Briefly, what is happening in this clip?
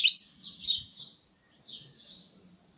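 Goldfinch × canary hybrid (mule) singing: fast high twittering with two loud, rapid trilled passages.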